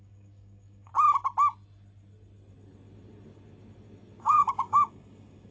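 Zebra dove (perkutut) cooing: two short phrases of three or four quick, bubbling notes, about three seconds apart, over a steady low hum.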